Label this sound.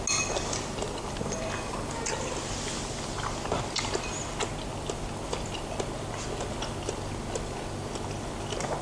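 chewing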